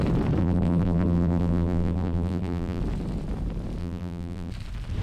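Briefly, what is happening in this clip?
Explosion rumbling and slowly dying away after a blast, with small crackles of fire.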